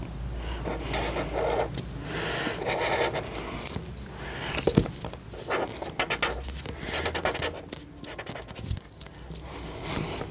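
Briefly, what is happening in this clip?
A drawing tool scratching and rubbing on paper in short, irregular strokes, with pauses between bursts of drawing.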